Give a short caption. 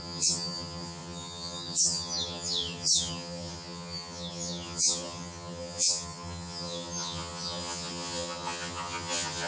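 Marmosets calling: about six sharp, very high-pitched calls, each a quick downward sweep, with fainter calls of the same kind between them.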